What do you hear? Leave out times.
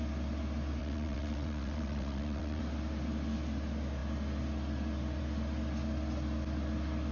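FMWorld rice combine harvester's diesel engine running steadily at a low drone while the machine creeps along.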